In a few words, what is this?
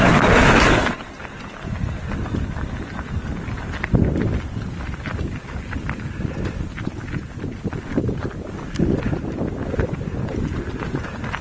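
bicycle tyres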